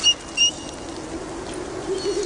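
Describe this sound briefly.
Husky-type sled dogs whimpering and whining in a string of short, high cries.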